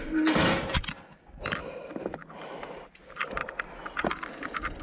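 Mountain bike rattling and clicking as it rides over a rough dirt trail, with sharp knocks throughout and a brief rush of noise about half a second in.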